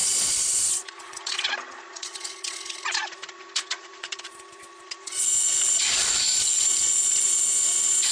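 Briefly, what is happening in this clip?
A bench mill-drill's motor running steadily while a twist drill cuts through the wall of a steel box-section tube.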